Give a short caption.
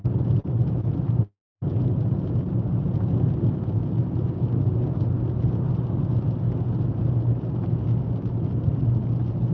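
Steady road noise heard from inside a car at motorway speed: a low rumble of engine and tyres with a hiss from the wet road.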